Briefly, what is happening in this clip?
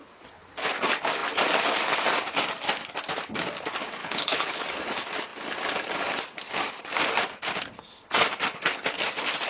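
Foil crisp bags crinkling and rustling as they are opened and handled, and crisps being poured from the bags into bowls, in long stretches with short pauses.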